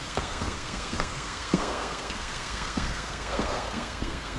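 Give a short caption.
Footsteps on a hiking trail, as irregular short knocks over a steady rushing hiss.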